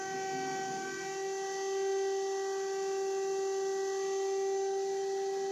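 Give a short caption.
Hydraulic hoisting pump of a MacGregor ship's cargo crane whining at one steady pitch while it builds hoisting pressure of more than 400 bar: enough pressure to lift, so the fault lies elsewhere, in the overload protection.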